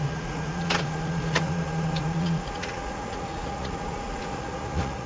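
Airbus A319 flight-deck noise after landing: a steady rushing roar with several faint whining tones and a low hum that stops about two seconds in. Sharp clicks of overhead-panel switches being flipped come every second or so, one loud click about half a second in.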